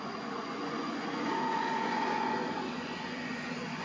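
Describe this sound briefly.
Heavy diesel engines of dump trucks and a Hyundai 220 excavator running steadily.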